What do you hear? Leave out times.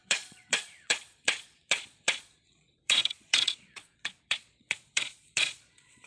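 Bamboo slats of a fence frame being hammered.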